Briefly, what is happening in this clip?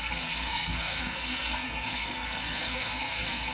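Carlisle CC glassblowing bench torch burning with a steady hiss.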